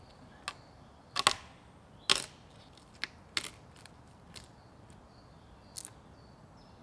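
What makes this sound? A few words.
hand saw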